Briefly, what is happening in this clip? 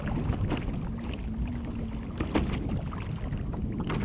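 Paddle strokes splashing and water slapping against a plastic sea kayak, with wind buffeting the action camera's microphone.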